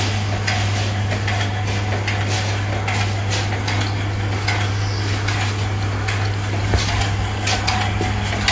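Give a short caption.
Electric water pumps of a borehole treatment plant running with a steady low hum, with irregular small clicks and ticks scattered over it.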